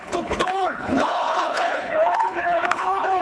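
A crowd of protesters shouting slogans in unison, with a lead voice through a megaphone, in long, held phrases one after another.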